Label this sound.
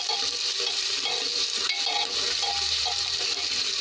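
frying onions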